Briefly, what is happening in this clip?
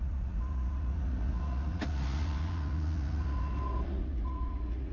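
Heavy diesel engines running steadily.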